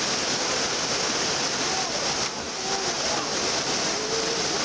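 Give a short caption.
Loud, steady roar of whitewater pouring down a steep rocky waterfall, with faint shouts from onlookers.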